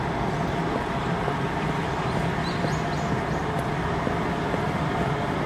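Outdoor street ambience: a steady hum of traffic, with a few short, high bird chirps around the middle.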